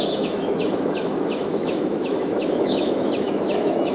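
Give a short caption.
Outdoor chorus of many small birds chirping and twittering without pause.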